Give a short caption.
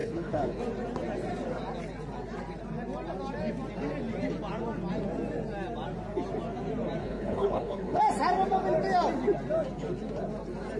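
Many people chattering at once, overlapping voices of players and onlookers.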